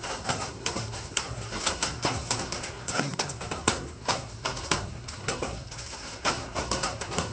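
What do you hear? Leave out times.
Heavy rain with hail: hailstones hitting the ground and nearby objects in a dense, unbroken clatter of small impacts.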